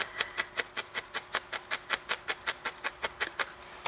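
Felting needle stabbing repeatedly into a wool felt robin, a rapid, even run of faint clicks about six a second that stops shortly before the end.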